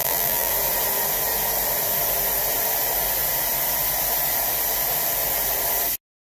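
DMG Mori DMU 80 eVolution 5-axis machining centre running with its rotary table turning: a loud, steady hiss with a few steady hum tones. It starts and stops abruptly.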